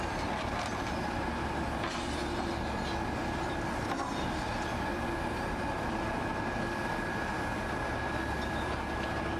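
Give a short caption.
Excavators' diesel engines and hydraulics running steadily, a constant high whine over a low drone that swells several times as the machines work.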